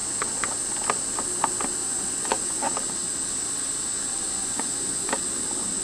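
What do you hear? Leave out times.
Steady hiss with a constant high whine from an 8mm camcorder recording.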